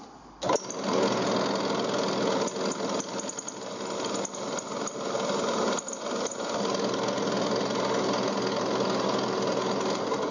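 Bench drill press running a homemade stepped sanding spindle of several sanding drums, with a piece of wood pressed against the turning sandpaper. The motor comes on sharply about half a second in and then runs steadily.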